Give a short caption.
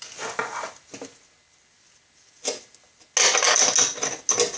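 Small metal parts clinking and rattling as they are handled.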